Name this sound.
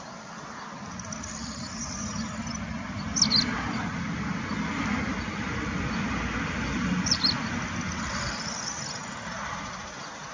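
bird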